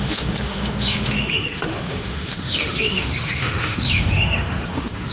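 Small birds chirping again and again, short falling chirps every second or so, with a few light clicks of hands eating from steel plates.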